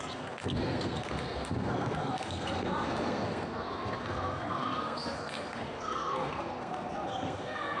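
Table tennis ball sharply clicking off rackets and the table, a few irregular strikes and bounces, over background chatter of voices in the hall.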